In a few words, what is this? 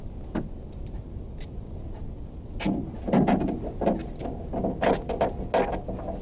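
printer parts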